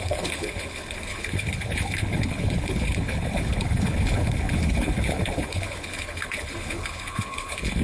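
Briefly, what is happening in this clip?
Scuba regulator exhaust bubbles from a diver's exhaled breath, heard underwater through a GoPro's waterproof housing.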